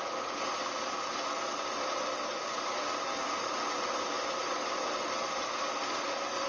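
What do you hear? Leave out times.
Mini lathe running steadily with a whine from its motor and drive while turning a small plastic bushing.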